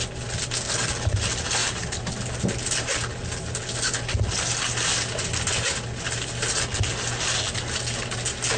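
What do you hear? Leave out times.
Trading cards handled by hand: irregular soft clicks and taps as cards are flipped and set down on a stack, with rustling of opened foil pack wrappers, over a low steady hum.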